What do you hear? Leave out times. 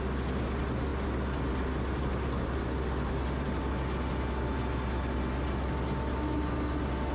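Rice combine harvester running steadily while cutting ripe paddy: an even engine and machinery drone with a strong low hum.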